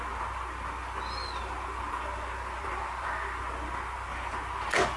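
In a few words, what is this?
room tone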